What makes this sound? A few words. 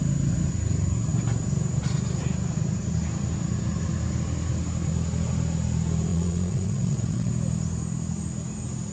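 engine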